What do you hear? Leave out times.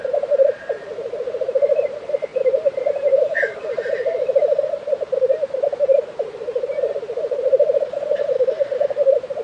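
Black grouse cocks lekking: a steady, bubbling rolling coo that never stops, broken a few times by short hissing calls.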